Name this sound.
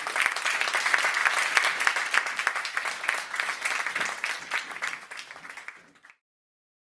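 audience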